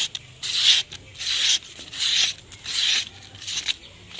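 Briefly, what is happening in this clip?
Karambit blade slicing through a hand-held sheet of paper.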